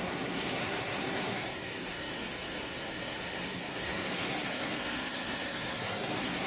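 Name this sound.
river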